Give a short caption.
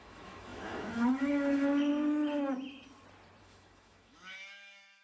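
A calf mooing: a short call.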